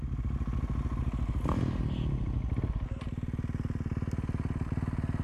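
Single-cylinder dirt bike engine running steadily, its firing pulses even, with a brief rattle just under two seconds in and a click about a second later.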